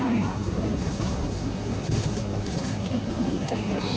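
Supermarket background: a steady low hum under faint voices, with one sharp knock about two seconds in.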